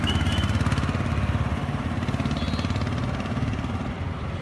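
Motorcycle engine running as it passes along the road below, loudest at first and fading away as it moves off.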